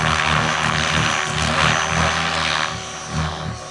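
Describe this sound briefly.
Electric radio-controlled 3D aerobatic helicopter in flight.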